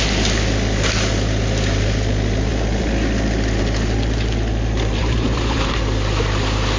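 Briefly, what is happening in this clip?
New Holland mini excavator's diesel engine running steadily under load as the arm and bucket dig, with a few light knocks along the way.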